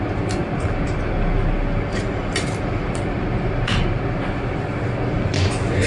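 Light clicks and taps of small phone parts being handled: the metal LCD shield plate coming off an iPhone 6 display assembly and being set down on a rubber repair mat. A few sharp clicks, the loudest about three and a half seconds in and twice near the end, over a faint steady hum.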